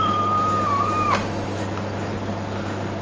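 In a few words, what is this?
kitten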